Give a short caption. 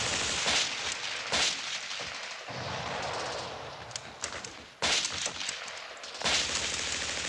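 Battle gunfire: sharp single shots ring out over long stretches of rapid machine-gun fire.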